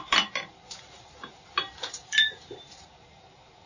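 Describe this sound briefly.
A spoon stirring a mixture in a bowl, with rapid clinks against the sides in two long bouts and a short pause between.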